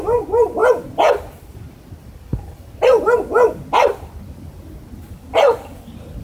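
A dog giving quick runs of high, wavering whining yips, four or five in a row, each run ending in a sharp bark; near the end comes one lone bark.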